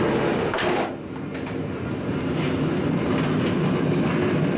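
Steady running noise of the Blauer Blitz, a 1950s ÖBB diesel railcar. Just before the one-second mark a door bangs shut, and the noise drops sharply, then slowly builds again.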